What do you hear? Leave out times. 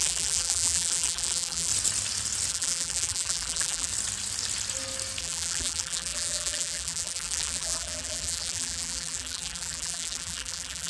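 A whole masala-coated fish sizzling in oil on a flat pan: a steady frying hiss.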